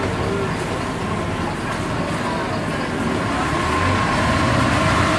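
Wooden river shuttle boat's engine running steadily, with a faint whine in it, growing a little louder about two-thirds of the way through.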